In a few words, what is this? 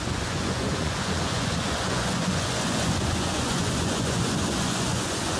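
ocean surf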